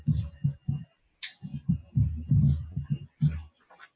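Muffled, indistinct speech, low and choppy, with a faint steady high-pitched tone under it.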